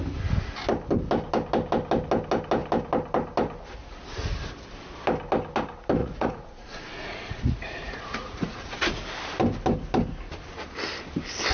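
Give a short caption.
Claw hammer striking wooden blocks on a timber rail: single blows at an uneven pace.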